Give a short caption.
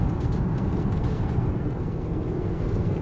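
SUV driving on a paved highway, heard inside the cabin: a steady rumble of engine and tyre noise.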